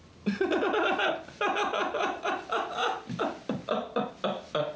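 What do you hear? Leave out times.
A man breathes heavily into his hands.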